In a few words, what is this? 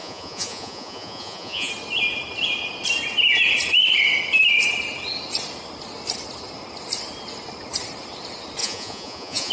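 chipmunk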